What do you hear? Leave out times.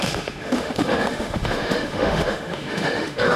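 Mountain bike rolling over rough off-trail ground, with frequent irregular knocks and rattles.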